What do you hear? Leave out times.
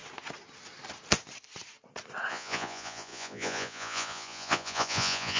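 A cardboard shipping box being opened and handled by hand: irregular scraping, rustling and knocking of the cardboard flaps.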